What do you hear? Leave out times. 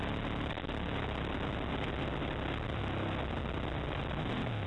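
Kawasaki Brute Force 750 ATV's V-twin engine with a Muzzy aftermarket exhaust running steadily under load, heard close up from the machine's front rack, as it rides a rough forest trail.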